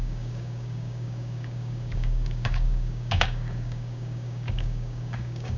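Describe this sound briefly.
Computer keyboard keystrokes: slow, irregular typing in short bursts of a few keys with pauses between, over a steady low hum.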